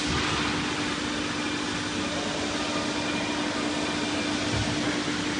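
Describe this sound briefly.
CNC router with a linear automatic tool changer: a few sharp clicks from the tool change.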